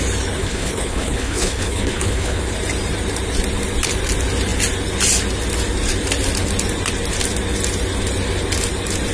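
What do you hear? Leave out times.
Irregular light, sharp clicks and taps of common mynas' beaks pecking at a hand-held plastic object, over a steady low hum.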